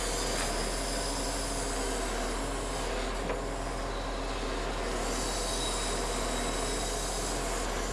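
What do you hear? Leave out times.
Timber truck's diesel engine running steadily.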